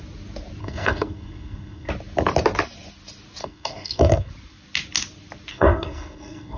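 Hands handling a UV flashlight and a squid jig in a small room: irregular clicks, taps and rustles, with two sharp clicks a little after five seconds in.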